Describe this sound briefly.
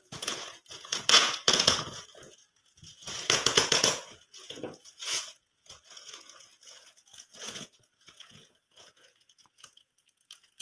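Packing tape being ripped off a plastic-wrapped parcel in a series of loud tearing bursts.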